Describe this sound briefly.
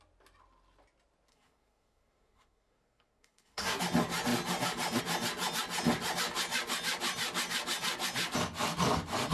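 Hand saw cutting across a wooden board.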